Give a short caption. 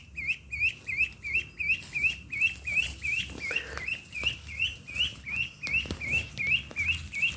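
Duckling peeping.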